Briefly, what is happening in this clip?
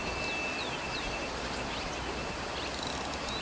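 Birds calling in short, sweeping whistled notes scattered throughout, over a steady high insect drone.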